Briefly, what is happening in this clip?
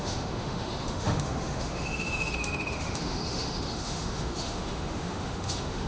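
Birds chirping and trilling again and again over a steady hiss of rain.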